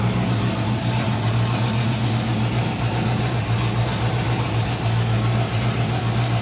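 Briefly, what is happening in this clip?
1966 Mustang's 289 HiPo V8 with a Holley four-barrel carburetor idling steadily at operating temperature. The ignition coil is fed 12 volts straight from the battery, bypassing the ignition switch, and the engine keeps running without the stalling and backfiring it had when hot, which points to low voltage from the ignition switch as the fault.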